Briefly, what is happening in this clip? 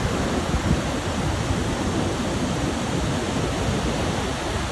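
Surf breaking and washing up on a sandy beach, a steady rushing noise, with wind buffeting the microphone.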